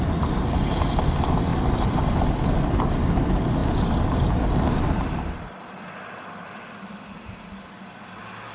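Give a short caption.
Steady, loud rumble of vehicle engine and tyres on a dirt road, heard while following a fire department water tender that is spraying water onto the road.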